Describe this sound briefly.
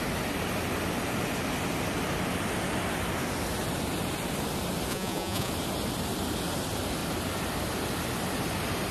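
Water rushing through the dam gate past a wrecked barge.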